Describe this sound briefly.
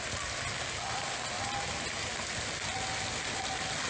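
A loud fountain splashing: jets of water falling into its basin in a steady rush.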